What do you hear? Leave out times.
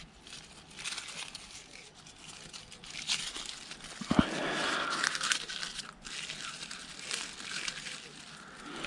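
Dry leaves and thin wood shavings rustling and crackling as hands crumple and pile them into tinder for a fire.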